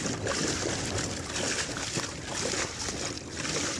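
Water sloshing and splashing in and around a swamped paddle boat on a choppy lake, in washes about once a second; the boat is taking on water.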